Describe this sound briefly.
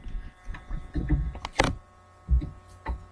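Irregular knocks and thumps from the recording device being handled and bumped close to its microphone, over a steady electrical hum.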